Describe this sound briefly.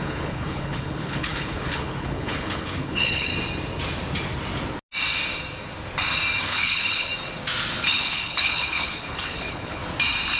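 Shoe factory production-line machinery running.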